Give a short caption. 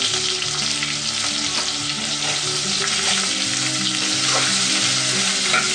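Sliced onions sizzling as they fry in hot ghee in an aluminium pressure cooker, being fried to turn crisp. A metal slotted spoon stirs them, with a few sharp clicks against the pot.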